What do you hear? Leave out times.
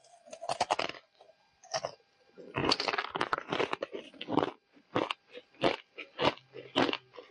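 Hard ice being bitten and chewed.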